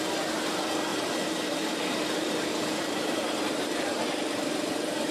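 Ultimaker 2 3D printer running, a steady mechanical hum and whirr from its fans and motors, over constant background noise.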